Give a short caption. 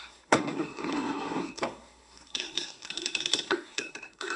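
Close-miked eating and table sounds: scattered small clicks as kebab meat is torn and food is handled by hand.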